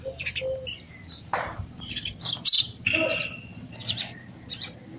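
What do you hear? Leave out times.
A young house sparrow chirping.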